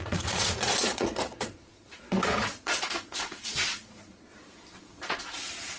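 Metal spoon scraping and tapping oil-coated potato wedges out of a mixing bowl into an air fryer basket: a quick run of clatters and scrapes, a sharp knock about two and a half seconds in, then a few softer knocks as the wedges are settled by hand.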